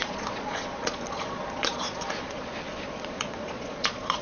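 Close-miked chewing of chewy fried dough (roti goreng and cakwe), with soft wet mouth clicks and a few sharper bites near the end.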